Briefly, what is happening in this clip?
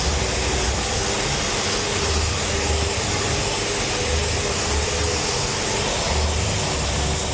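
High-pressure washer running, its water jet spraying with a steady hiss over the low drone of its pump motor.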